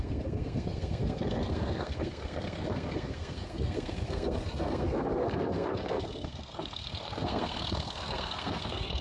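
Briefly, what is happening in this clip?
Fishing-boat engines running as the boats move through the harbour: a steady, rapid chugging.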